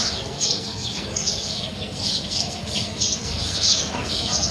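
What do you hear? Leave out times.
Many birds chirping in quick, dense high-pitched notes.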